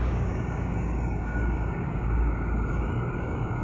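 Steady outdoor background noise with a low rumble and no distinct events; the rumble eases about three seconds in.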